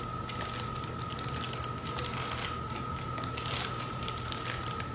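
Packaging crinkling and crackling in quick, irregular clicks as a boxed model tank car is worked free by hand. A steady high-pitched whine and a low hum run underneath.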